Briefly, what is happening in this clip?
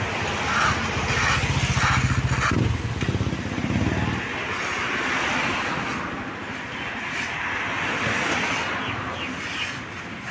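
Long stainless steel folding gate being pushed open, its wheels rumbling over concrete.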